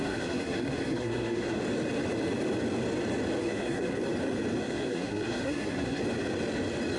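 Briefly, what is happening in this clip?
A Norfolk Southern diesel locomotive's engine rumbles as it goes by, and its horn sounds three blasts.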